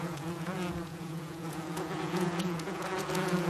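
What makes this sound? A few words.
insect buzz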